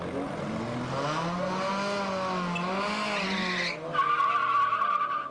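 Drag-racing cars, a Honda Civic and a Chevy, revving their engines at the start line with a hiss of spinning tires. About four seconds in comes a loud, steady tire squeal lasting about a second and a half, then it cuts off.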